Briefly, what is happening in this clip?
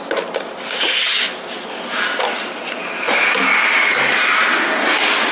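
Raw yardlong beans rustling as hands gather and stir them in a plastic bowl, in a few noisy swells with several sharp clicks and taps between them.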